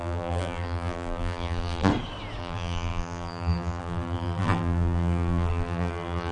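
Outdoor ambience: a steady low rumble of a distant vehicle that grows louder in the second half, with small birds chirping. Two sharp knocks, one a little over one and a half seconds in and one about four and a half seconds in.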